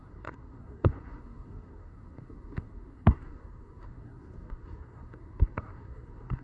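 A handful of sharp, irregular knocks or taps, about seven in all, the loudest two near one and a half and nearly three and a half seconds in, over a low, steady rushing background noise.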